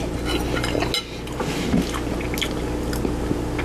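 A person chewing a mouthful of Braunschweiger, with small wet mouth sounds, and one sharp clink of a metal fork set down on a plate about a second in.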